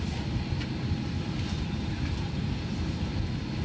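Steady low rumble of an Airbus A319 airliner taxiing at low power, heard from inside the cabin, with a few faint clicks.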